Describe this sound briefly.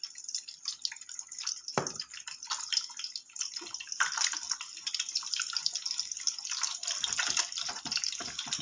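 An egg frying in hot oil in a pan, sizzling with frequent crackling pops.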